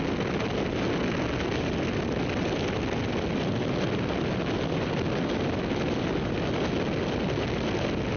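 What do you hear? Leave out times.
Motorcycle riding at steady road speed: an even rush of wind over the microphone, with the bike's engine and tyre noise blended underneath.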